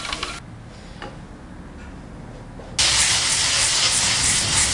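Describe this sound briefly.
A string of short pottery-studio work sounds.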